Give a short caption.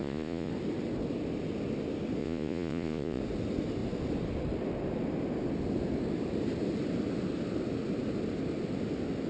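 Steady low rush of ocean surf and wind on an open beach, unbroken throughout. A few faint small ticks come through as a fishing hook and a soft plastic bait are handled.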